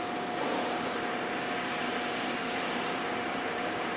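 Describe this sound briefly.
Trickle varnish impregnation machine running with its stator-carrying table turning: a steady hiss with a constant mid-pitched hum.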